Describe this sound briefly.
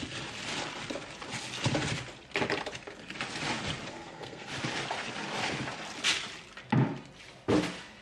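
Frozen food in plastic bags being rummaged and shifted inside a chest freezer: plastic crinkling, with scattered hard knocks and thuds of frozen packs and ice.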